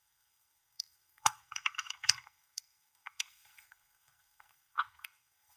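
Light hard-plastic clicks and knocks from a Paw Patrol Zuma hovercraft toy and its pup figure being handled, with a quick flurry of clicks about a second in and a few more near the end.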